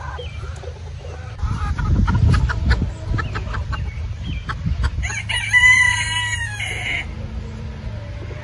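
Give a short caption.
Silkie chickens clucking quietly.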